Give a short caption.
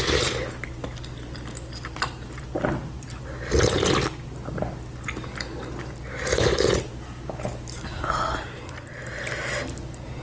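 Eating sounds of bakso meatballs and rice vermicelli in soup: wet chewing and biting.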